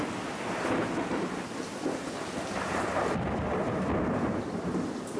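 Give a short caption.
Heavy rain falling steadily on pavement and puddles.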